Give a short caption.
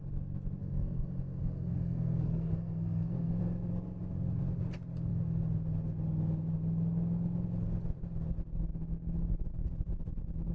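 LS7 7.0-litre V8 engine under hard driving, heard from onboard the car. It holds a fairly steady note.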